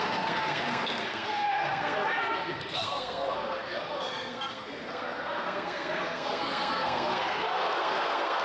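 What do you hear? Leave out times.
Live court sound in a gym: a basketball bouncing on a hardwood floor, with players and spectators calling out.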